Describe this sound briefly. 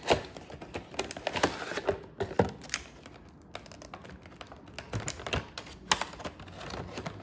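Thin clear plastic packaging crinkling and crackling with sharp clicks as hands pull a clamshell insert apart.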